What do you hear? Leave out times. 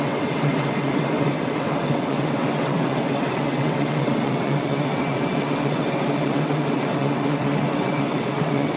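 Jet engines of F/A-18 Super Hornets running on a carrier flight deck.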